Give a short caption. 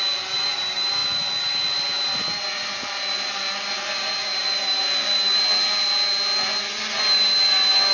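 Hexacopter's six electric motors and propellers running steadily in flight, a constant high whine over a lower hum, the level swelling and easing a little as it manoeuvres.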